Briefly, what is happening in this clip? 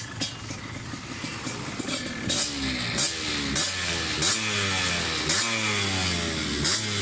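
Yamaha DT two-stroke dirt bike engine running unevenly with sharp pops.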